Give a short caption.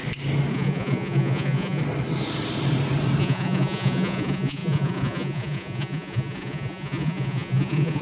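A steady low machine hum, with scattered light clicks and taps as the stud welding gun's metal parts are handled.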